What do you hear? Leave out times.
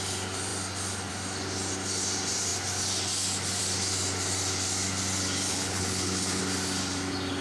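Small-gauge live steam locomotive working.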